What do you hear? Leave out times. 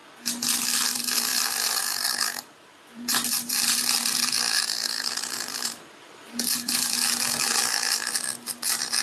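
MIG welding arc crackling as a bead is laid along a crack in an Eaton truck rear axle housing.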